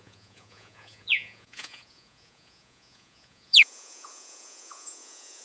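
Two loud, short chirps, each falling in pitch, about two and a half seconds apart. Right after the second, a steady high insect drone sets in, like crickets or cicadas, with a few faint chirps under it.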